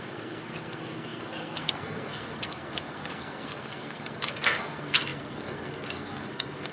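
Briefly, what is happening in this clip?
Scattered small metallic clicks and ticks from handling a rusty front derailleur clamp and its bolt on a steel bike frame, over a faint steady low hum.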